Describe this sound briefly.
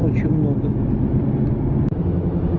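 Steady drone of a car's engine and road noise, heard from inside the moving car.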